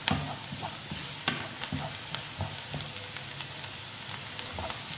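Chopped onions frying in oil in a non-stick pan: a steady sizzle, with a wooden spatula scraping and knocking against the pan now and then as they are stirred.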